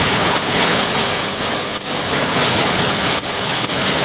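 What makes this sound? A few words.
noise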